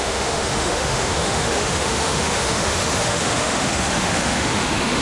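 River water spilling over a low weir, a steady rushing sound with no break or change.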